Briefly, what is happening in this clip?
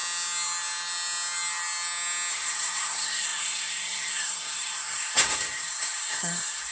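Small electric mini blower (a keyboard duster) running steadily with a motor whine.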